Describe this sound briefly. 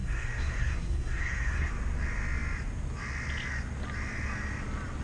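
A crow cawing.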